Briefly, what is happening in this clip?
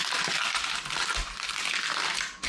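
Aluminium foil crinkling and crumpling in irregular spells as a foil-wrapped parcel of cooked salmon is unwrapped by hand.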